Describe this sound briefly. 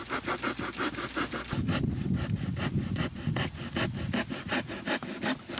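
Knife blade sawing through corrugated cardboard in quick back-and-forth strokes.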